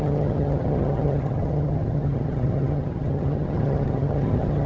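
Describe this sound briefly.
Steady road and engine noise inside a car cruising at highway speed: tyre noise with a low, even hum.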